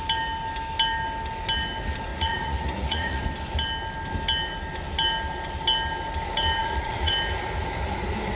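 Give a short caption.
An Alco RS-18u locomotive's 12-cylinder Alco 251B diesel engine working as it pulls a freight train past, its low rumble growing louder as the locomotive nears.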